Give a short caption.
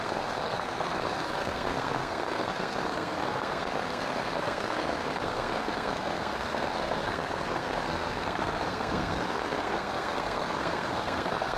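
Heavy rain falling steadily: a dense, even hiss of drops on roofs, paving and wet ground.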